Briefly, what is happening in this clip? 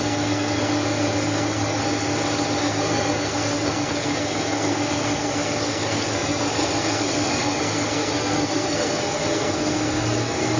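Steady cabin noise inside a Boeing 767-300 on the ground with its engines at low power: an even rush of air and engine sound with a constant hum of several steady tones.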